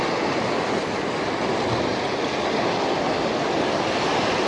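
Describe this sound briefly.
Steady rush of surf breaking over breakwall rocks, mixed with a spinning reel being wound against a hooked stingray.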